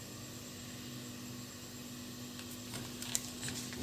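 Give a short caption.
Cardboard apple pie sleeve handled on a paper napkin.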